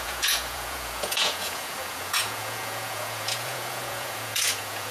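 Sharp clicks of a metal pick or tweezers working desoldered chips loose on a circuit board: four clicks about a second apart, the loudest about one and a half seconds in, with a fainter tick between. A low hum underneath drops out about a second in.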